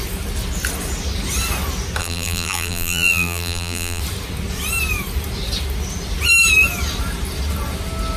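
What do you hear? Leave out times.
Eight-day-old Sphynx kitten mewing as it is bathed.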